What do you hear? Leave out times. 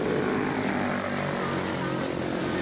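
Two quarter midget race cars' small single-cylinder four-stroke engines running as they race around the oval, their pitch rising and falling as they go through the turns.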